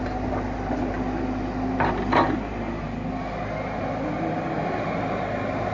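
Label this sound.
excavator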